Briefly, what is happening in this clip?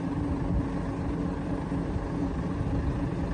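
Volvo FM12 truck's diesel engine running steadily to drive the Hiab 220C crane's hydraulics as the boom extends.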